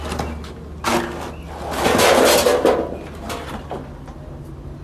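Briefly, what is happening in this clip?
Small birds chirping over and over in quick short notes, over a steady low hum.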